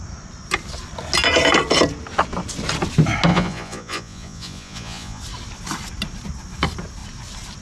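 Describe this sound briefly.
Metal hand tools clinking: locking pliers and a wrench picked up, handled and set against the engine's billet aluminium filter cap.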